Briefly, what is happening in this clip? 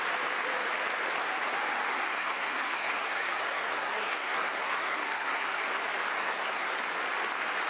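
A roomful of guests applauding steadily.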